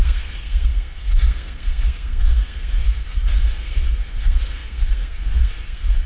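Wind buffeting the microphone of a skater moving at race speed, a heavy gusting rumble, over the hiss of inline skate wheels rolling on asphalt that swells about once a second.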